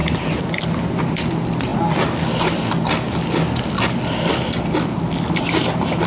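Close-miked eating sounds of people eating biryani rice by hand: scattered soft clicks and smacks of chewing and of fingers working the rice, over a faint steady low hum.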